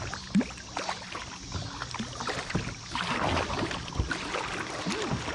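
Kayak paddling on a flowing river: a double-bladed paddle dipping and pulling through the water in repeated strokes, with splashing and the wash of moving water around the boat. A short, louder sound stands out under half a second in.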